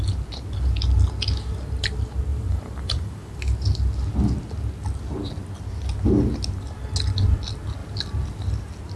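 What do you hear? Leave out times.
Close-up chewing of fried chicken: many short, irregular wet mouth clicks and smacks as the meat is bitten and chewed, over a low steady rumble.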